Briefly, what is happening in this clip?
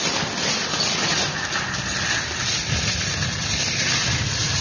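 Metal shopping cart rattling steadily as it is pushed over a concrete sidewalk.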